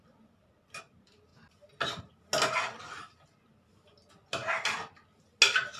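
A metal spoon scraping and clinking against the metal pressure-cooker pot as potatoes are put in. There is a faint click about half a second in, then about five short scrapes, each under a second, with quiet gaps between them.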